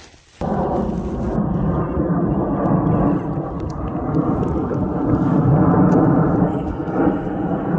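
Low, loud rumble of a four-engine military jet transport, a C-17 Globemaster III, flying overhead. The rumble starts suddenly about half a second in and holds steady.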